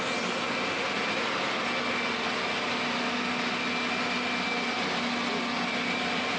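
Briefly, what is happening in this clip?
Wood-cutting machinery running steadily.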